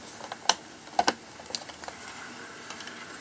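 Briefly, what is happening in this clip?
Cables being handled and plugged into the back of a computer monitor: irregular small clicks, taps and rustles of plastic plugs and cable knocking against the plastic stand and its cable holder.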